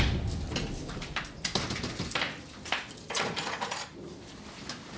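A front door shutting with a low thud, followed by scattered clicks, knocks and rustling as things are set down on a cabinet top.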